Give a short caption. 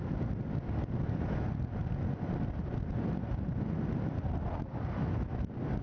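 Wind buffeting the microphone of a moving motorcycle at road speed, over the steady drone of the motorcycle itself.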